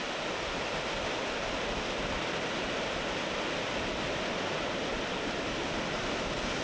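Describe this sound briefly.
Steady rushing of waves washing on a rocky shore, with no bird calls.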